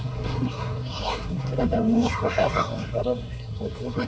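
Speech: people talking, with children's voices rising and falling in pitch, over a low steady hum.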